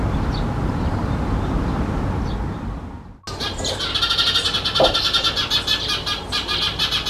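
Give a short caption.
Eurasian tree sparrow: a couple of faint short chirps over steady low background noise.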